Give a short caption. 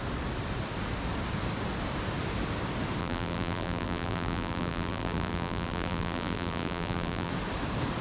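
Waterfall and the rocky cascades of the river below it, rushing steadily with no change in level.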